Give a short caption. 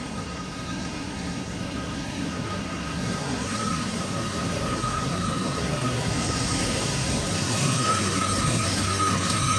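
Norfolk Southern diesel-electric freight locomotives working hard under heavy load up a grade, their engines running with a deep drone and a steady high whine. The sound grows steadily louder as the lead units approach.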